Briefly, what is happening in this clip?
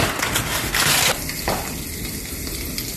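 Diced onion and bacon frying in oil in a nonstick pan.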